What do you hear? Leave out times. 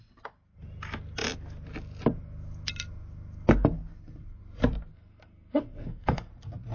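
Metal hand tools, a flat pry bar and scraper, knocking and scraping on an old cedar door as weathered wood is pried off its face: a run of irregular sharp knocks, clinks and scrapes.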